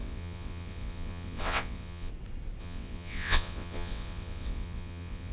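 A few sharp clicks over a low steady hum: a quick double click about one and a half seconds in, then a sharper single click about three and a half seconds in and a fainter one just after.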